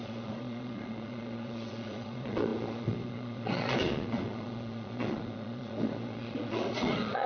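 Scattered brief thumps and scuffs, about half a dozen, over a steady low electrical hum. The loudest comes about three and a half seconds in and another near the end. They are typical of a performer's footsteps and movements on a stage floor.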